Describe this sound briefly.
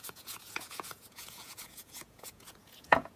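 Foam ink blending tool dabbed and rubbed around the edges of a paper piece.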